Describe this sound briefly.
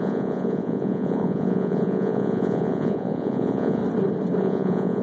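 San Francisco cable car running along its track: a steady rumbling ride noise with a constant low hum, typical of the moving cable in the slot under the street.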